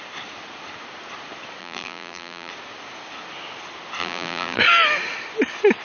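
A dog gives one loud, high whining yelp that falls in pitch, about five seconds in, followed quickly by two or three short, lower yips.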